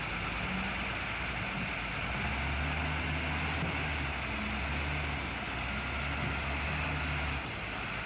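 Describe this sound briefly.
Heavy diesel engine running, its low note rising and falling several times as it works. After a cut, a quieter truck engine runs steadily.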